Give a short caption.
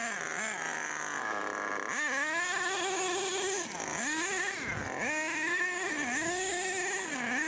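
HPI Savage RC monster truck's 3.5 cc two-stroke nitro engine, revved hard again and again, its pitch climbing, holding and dropping.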